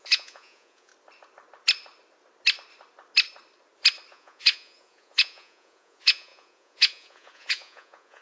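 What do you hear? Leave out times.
A European greenfinch calls briefly.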